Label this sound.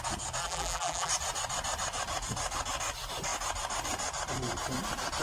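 radio static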